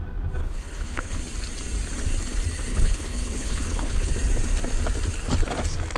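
Mountain bike riding over a rough dirt and gravel trail: steady tyre noise with scattered rattling knocks, and wind rumbling on the microphone.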